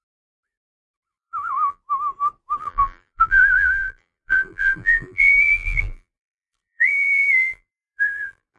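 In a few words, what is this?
whistling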